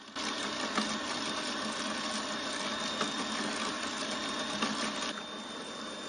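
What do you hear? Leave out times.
Electric food processor running steadily as its blade grinds Oreo cookies into fine crumbs, with a high motor whine.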